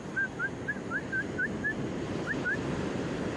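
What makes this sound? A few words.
puppy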